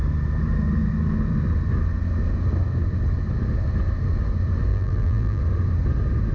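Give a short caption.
Suzuki GSX-S 1000's inline-four engine running under way, with a steady rush of road and wind noise.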